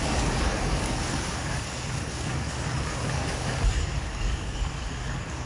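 Steady wind noise on the microphone, a low rumble, with one short thump about three and a half seconds in.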